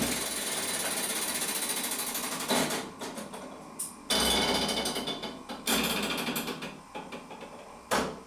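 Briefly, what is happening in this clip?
Mechanism of a 1960 Wulff 'Regina' Beromat penny-arcade one-arm bandit working with its case open, played several times in a row. Stretches of steady mechanical rattling while the reels spin are broken by sharp clunks and clicks as the handle is worked and the reels stop.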